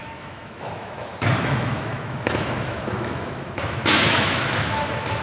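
Volleyballs being struck during a serve-and-pass drill: sharp smacks of hand and forearm on the ball, three main hits about one and a half, two and a half and four seconds in, each echoing in a large gymnasium.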